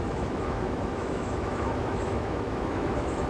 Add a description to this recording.
Opencast mining is done by monstrously large machines. The cutting edge is a huge wheel of buckets that gouges the coal seams in circular sweeps. The coal is immediately carried to storage mountains and the railheads on conveyer belts sometimes kilometers long. I am surprised how relatively quiet these machines are given their size.